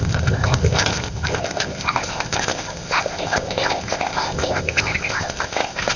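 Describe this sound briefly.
Plastic battery-pack cover being cut and pried off with side cutters: irregular clicking and scraping of hard plastic, with a few louder snaps along the way.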